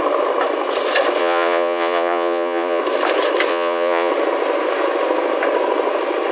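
JCB backhoe loader's diesel engine running steadily while it digs and dumps earth into a tractor trolley, with scattered knocks and clicks from the bucket and soil.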